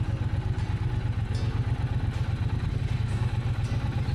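Motorcycle engine running at low revs, a steady, fast low pulsing throughout.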